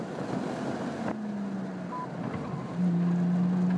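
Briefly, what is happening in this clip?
Car engine pulling hard under acceleration.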